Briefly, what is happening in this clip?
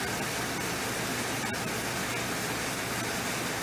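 Grain auger running steadily, carrying wheat up its tube and pouring it into a gravity wagon, with the tractor beside it running. It is a continuous, even mechanical noise with no pauses.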